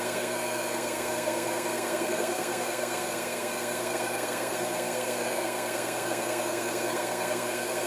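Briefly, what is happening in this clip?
Grizzly G0765 7x14 mini lathe running steadily while a freshly ground high-speed steel tool takes a hand-fed cut of about fifty thousandths in 1-inch aluminum round stock, hogging the metal away with no trouble.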